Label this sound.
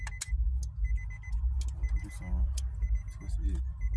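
car warning chime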